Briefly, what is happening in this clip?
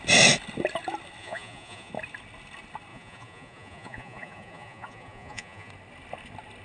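Underwater sound of a scuba dive.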